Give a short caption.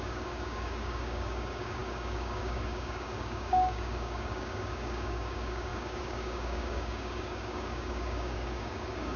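Steady mechanical hum of a running machine, with a strong low drone and a few faint steady tones.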